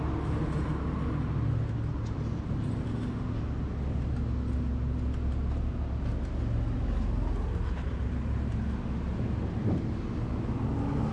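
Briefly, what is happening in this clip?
Steady road traffic.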